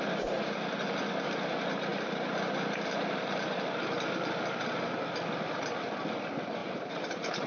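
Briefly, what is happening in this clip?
Steady running of the engine of the vehicle carrying the camera on a road ride.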